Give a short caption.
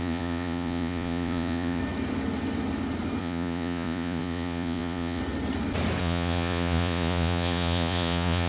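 Diesel engines of road-paving machinery (asphalt rollers, a paver and a dump truck) running steadily.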